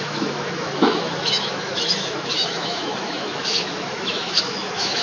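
Small birds chirping outdoors in short, high calls, several a second, over a faint low hum, with a soft knock about a second in.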